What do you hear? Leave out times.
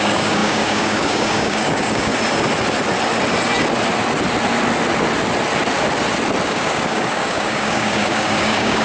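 Road traffic heard from a vehicle following a bus.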